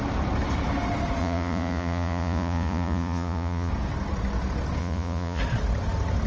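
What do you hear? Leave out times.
2016 BMW 7 Series engine idling steadily as the driverless car creeps out of its parking space under Remote Control Parking. A faint whine slowly falls in pitch over the engine rumble.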